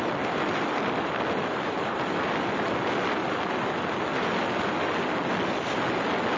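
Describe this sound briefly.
Wind rushing over the microphone of a moving motorcycle, a steady loud rush with the road and engine noise buried beneath it, growing gradually louder.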